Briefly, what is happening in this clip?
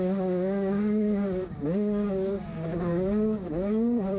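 An 85cc two-stroke motocross bike's engine, heard from the rider's helmet, revving hard and rising in pitch through the gears.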